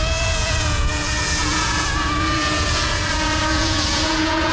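YXZNRC F09 Black Hawk RC helicopter's electric motor and rotors whining in flight, the pitch wavering as the throttle changes and growing louder near the end. A brief thump about a second in.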